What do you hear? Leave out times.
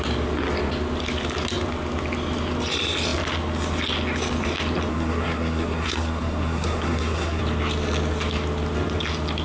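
Close-miked eating of crispy fried chicken from Jollibee.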